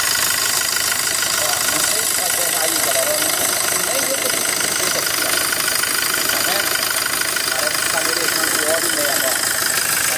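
Ford Ranger's turbocharged engine idling steadily, just after a cylinder head rebuild.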